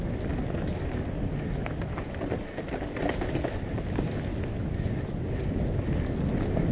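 Enduro mountain bike rolling fast down a dirt singletrack: a steady rumble of tyres and wind buffeting the mount-camera microphone, with scattered clicks and rattles from the bike over rough ground.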